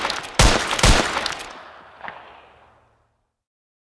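Three gunshots in quick succession, about half a second apart, with a long echoing tail and a smaller crack a little after two seconds.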